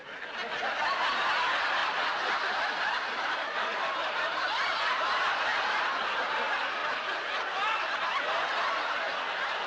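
Studio audience laughing, swelling about half a second in into a long, unbroken laugh of many voices.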